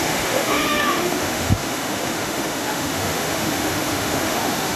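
Waterfall cascading over rock, a steady rush of falling water. About a second in comes a brief high-pitched call, and just before two seconds a short knock.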